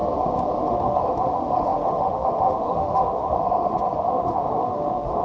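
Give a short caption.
Lowercase ambient musique concrète: a steady, muffled, static-like noise drone with a few faint held tones inside it and a low rumble beneath, dotted with a few faint clicks.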